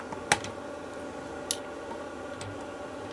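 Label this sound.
tool handling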